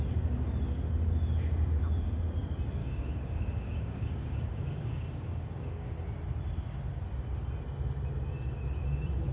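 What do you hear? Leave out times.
Crickets trilling steadily on one high tone.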